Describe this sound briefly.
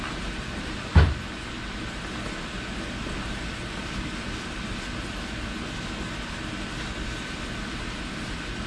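Soft wiping of a microfiber towel and foam applicator over a painted car door panel over a faint steady hum.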